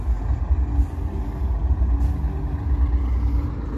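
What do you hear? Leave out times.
Scania 113 truck's diesel engine running steadily.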